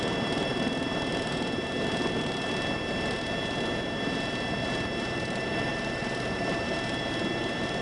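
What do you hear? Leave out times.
Tour helicopter's turbine engine and main rotor running steadily, heard from inside the cabin.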